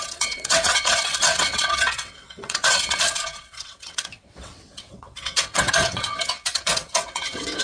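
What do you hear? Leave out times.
Hand-cranked stainless steel nutcracker cracking hazelnuts, the shells cracking and the nuts and shell pieces clattering into a stainless steel tray in quick, irregular clicks.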